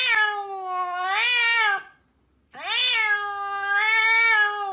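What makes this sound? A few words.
cat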